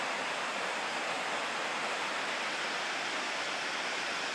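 Steady rush of falling water from a tall waterfall, the Ouzoud falls: an even hiss at one level throughout.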